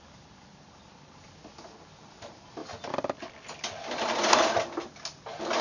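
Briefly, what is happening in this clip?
Electric sewing machine stitching a seam through pieced cotton patchwork squares.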